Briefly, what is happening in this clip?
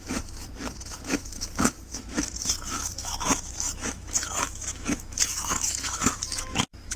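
Freezer frost crunching as it is bitten and chewed, close to the microphone: a dense run of irregular crisp crunches, broken by two short gaps.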